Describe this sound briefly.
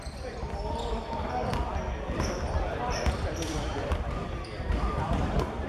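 Basketball game on a hardwood court: the ball bounces, sneakers give a few short high squeaks, and players call out, all echoing in a large gym hall.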